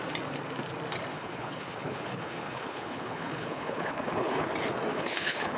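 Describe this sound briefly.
Egg and bread sizzling on a flat-top griddle.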